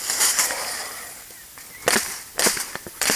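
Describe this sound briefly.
Sharp chops of a small hand blade into a fresh green branch, knocking off side shoots. There are about nine strikes at uneven spacing, some in quick pairs.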